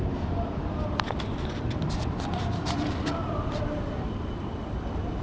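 Bicycle rolling over brick paving: a steady low rumble, with a cluster of sharp clicks and rattles from about a half to three and a half seconds in. The rumble grows stronger near the end.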